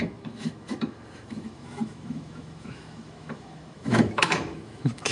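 Metal knocks and scrapes as an aftermarket adjustable rear camber arm is worked into place against the rear hub carrier of a Nissan Skyline R32. The knocks are scattered, with a louder cluster about four seconds in.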